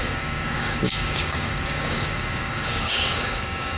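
Steady low electrical hum, with a sharp metallic click about a second in and a few fainter ticks and a brief scrape near the end, as the cap bolt is fitted by hand into an ATV engine's timing chain tensioner.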